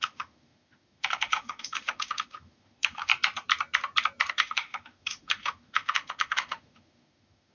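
Typing on a computer keyboard: a couple of lone keystrokes, then quick runs of key clicks from about a second in until near the seven-second mark, with short pauses between the runs.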